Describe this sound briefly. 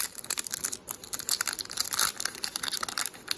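Foil trading card pack wrapper crinkling and tearing as it is opened by hand. Scattered crackles come first.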